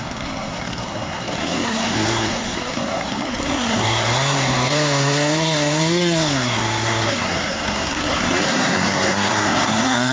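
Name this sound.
model airplane engine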